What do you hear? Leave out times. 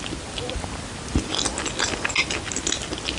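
A person chewing a mouthful of jjajangmyeon noodles close to the microphone: soft, wet mouth smacks with occasional sharp clicks.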